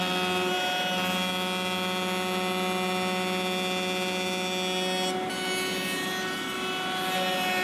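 Table-mounted router with a flush trim bit running steadily, a constant motor whine with even hum tones; the tone shifts slightly about five seconds in.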